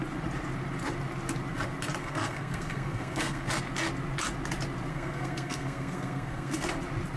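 Knife filleting a Pacific saury on a wooden cutting board: faint scattered scrapes and clicks, several of them between about one and a half and four and a half seconds in, over a steady low hum.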